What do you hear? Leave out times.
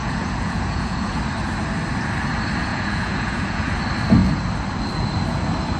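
Lakeside outdoor ambience.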